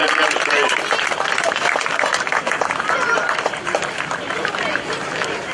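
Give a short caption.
Spectators clapping amid background chatter.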